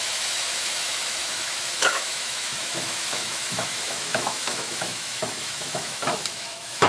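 Chicken, egg, onion and basil sizzling hard in a hot wok just after cooking wine has been poured in. From about one and a half seconds in, a wooden spatula scrapes and knocks against the wok in quick stirring strokes, the loudest clatter near the end.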